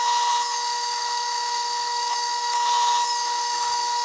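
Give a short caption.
Mini lathe running under power while screw-cutting a thread in aluminium.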